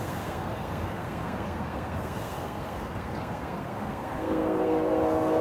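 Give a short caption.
CN 3040, a GE ET44AC diesel locomotive, rumbling as it approaches with its freight train.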